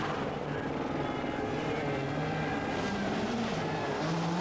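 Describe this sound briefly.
Rally cars' turbocharged four-cylinder engines at full throttle on a gravel stage, the engine note rising and falling as the driver works the throttle.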